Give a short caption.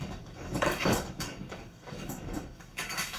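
Irregular knocks, clicks and scrapes of a fridge cabinet being handled and tipped back onto a wheeled dolly.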